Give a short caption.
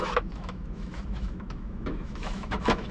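Rummaging through a drawer of hand tools in search of a screwdriver: an irregular clatter of tools knocking and clinking together, with scattered sharper knocks.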